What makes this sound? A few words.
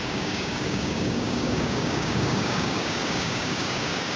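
scrap metal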